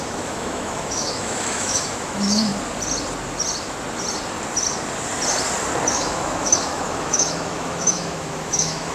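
Short high-pitched chirps repeating about twice a second, over a steady background of street noise.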